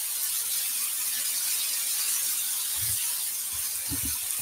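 Pork belly sizzling steadily on an electric grill pan, with a few faint low thuds about three and four seconds in.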